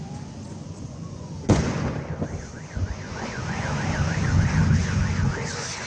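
A single sharp blast from the gas explosion, nearly one and a half seconds in. A car alarm follows, warbling rapidly up and down about three times a second over a low rumbling roar of fire.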